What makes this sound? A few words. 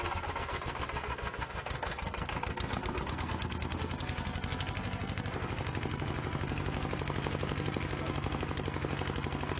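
diesel engine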